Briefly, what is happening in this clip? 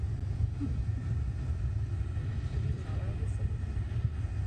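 Rushing water of the Simmser waterfall, a steady roar of noise.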